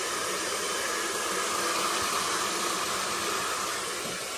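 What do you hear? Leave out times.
Handheld hair dryer running steadily, blowing air at ice built up in a fridge's freezer compartment to melt it. It makes a steady rushing hiss with a faint whine.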